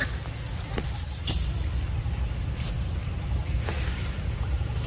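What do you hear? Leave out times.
Small birds chirping in short downward-sweeping calls.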